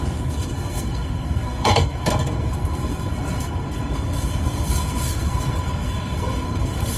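A bottle set down hard on a table: one sharp knock about two seconds in and a smaller one just after, over a steady low rumble.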